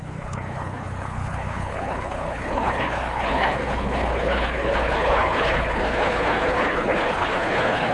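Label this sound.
engine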